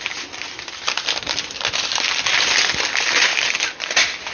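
A strip of small plastic bags of diamond painting drills crinkling as it is handled and turned over, a dense crackle that is loudest in the middle.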